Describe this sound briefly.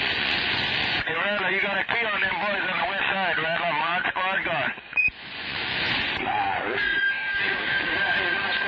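CB radio receiver on 27.025 MHz playing a long-distance skip channel: loud hiss and static with faint, garbled voices fading in and out.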